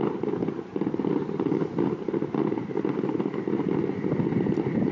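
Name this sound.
fireworks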